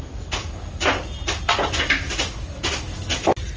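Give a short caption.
Knife slicing a cucumber held in the hand over a steel bowl.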